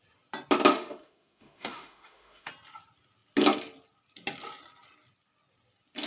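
Steel spoon scraping and clinking against a stainless steel pan while fried dried turkey berries are scooped out. There are about six separate strokes, irregularly spaced about a second apart.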